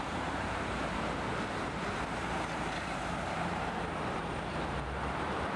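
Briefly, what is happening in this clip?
Road traffic passing close by: a steady, loud noise of tyres and engines.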